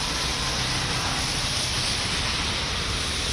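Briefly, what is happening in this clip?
Steady hiss of heavy rain and water with the low rumble of vehicle engines passing through a flooded road.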